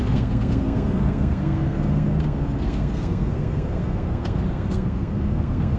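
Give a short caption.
Steady low rumble of street traffic, with a few faint clicks and taps over it.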